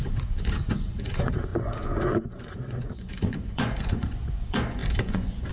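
Irregular metal clicks of a hex key working in the stem of an air-conditioning condenser's brass service valve as it is turned open to let refrigerant into the line set, over a steady low rumble.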